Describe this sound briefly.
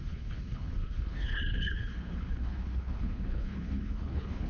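City street traffic with a strong, steady low rumble.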